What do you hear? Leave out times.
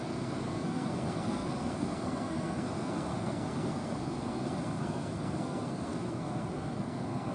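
Rough surf breaking in a steady rushing roar, with wind buffeting the microphone.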